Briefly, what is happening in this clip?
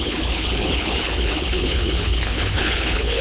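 Wet sanding of a painted car wing mirror cover by hand with 1500-grit paper on a foam block.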